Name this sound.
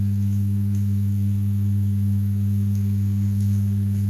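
electrical hum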